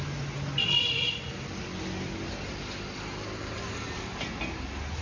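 Street traffic noise: a steady low rumble of vehicle engines, with a brief high-pitched tone about half a second in and a few light clicks near the end.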